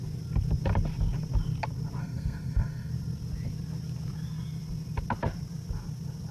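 Steady low electrical hum on the microphone, with a few scattered short clicks and knocks; a sharp pair of clicks about five seconds in.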